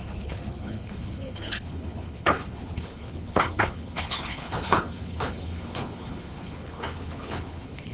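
A hot clay baking dish of seafood sizzling, with a run of sharp clinks and knocks from the dish and metal utensils between about two and eight seconds in.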